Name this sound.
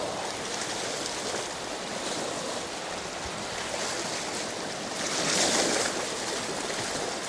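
sea waves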